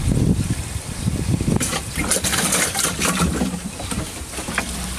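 Water pouring from a watering can down the corrugated fill tube of a wicking-bed barrel, filling its reservoir. The rush of water is strongest in the middle, with a couple of short clicks near the end.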